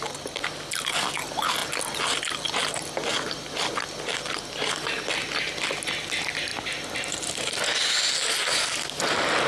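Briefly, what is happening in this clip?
Close-up eating sounds: roasted meat being bitten, crunched and chewed, as many irregular crisp clicks and wet smacks.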